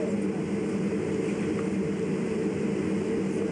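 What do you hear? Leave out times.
Airliner engines running, heard from inside the passenger cabin as a loud, steady low drone.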